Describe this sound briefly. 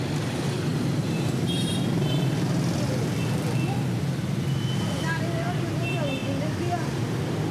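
Busy street traffic of motorbikes and scooters.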